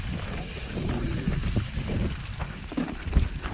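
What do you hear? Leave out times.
Mountain bike descending a dirt singletrack: tyres rumbling over dirt and roots, with the bike rattling and knocking and wind on the microphone.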